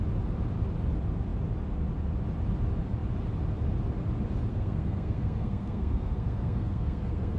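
Steady low background rumble with no distinct events: room tone.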